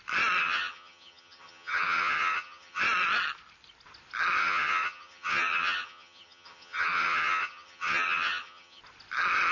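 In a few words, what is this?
harrier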